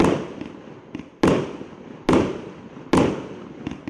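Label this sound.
fireworks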